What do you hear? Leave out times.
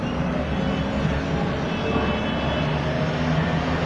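Outdoor urban background: a steady low traffic rumble with a few short, faint horn-like tones.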